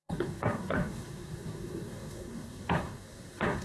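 Four sharp knocks, two close together just under a second in and two more near the end, over a faint steady hum.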